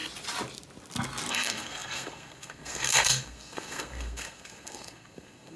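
Handling noise from moving the RC buggy and phone on a plastic tablecloth: scattered rustling and scraping, with a louder, sharp double scrape about three seconds in.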